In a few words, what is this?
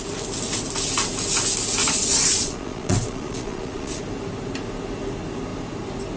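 pepper grinder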